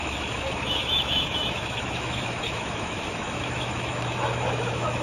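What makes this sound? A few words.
river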